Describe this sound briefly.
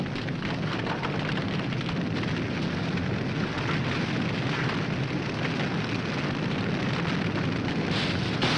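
Horse whinnying over a steady low rumbling noise.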